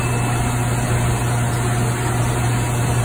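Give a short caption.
Steady low hum and even hiss of aquarium pumps and sump plumbing running.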